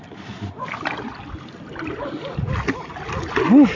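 Water splashing and sloshing against a small wooden outrigger boat as a fishing net is worked over the side, with low voices in the background. Near the end, a short loud voice call rises and falls in pitch.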